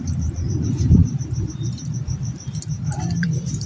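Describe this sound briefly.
A beagle mouthing a piece of raw chicken breast bone.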